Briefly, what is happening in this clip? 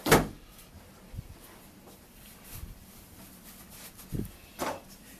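Ring binders being moved about and set down on a metal filing cabinet: scattered knocks and thuds with some rustling.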